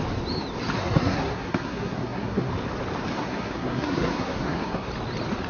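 Small waves washing onto a stony shingle beach, a steady surf hiss, with wind buffeting the microphone.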